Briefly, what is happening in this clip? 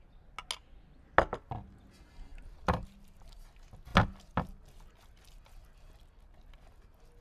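Raw whole chicken being handled and washed by hand in a large metal basin with a little water: scattered knocks and clinks against the basin and wooden board, a handful of them sharp and loud, between quieter wet rubbing and handling noises.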